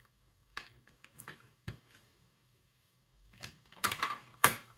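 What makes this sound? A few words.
crayon tin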